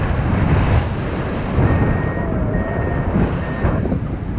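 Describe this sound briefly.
Steady wind buffeting the microphone of a camera mounted on a paraglider's risers in flight.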